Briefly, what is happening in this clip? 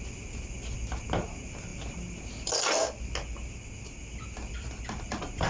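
A metal spoon scooping moist potting mix from a basin and tipping it into a plastic pot: about a dozen short scrapes and rustles at irregular intervals, over a faint steady high hum.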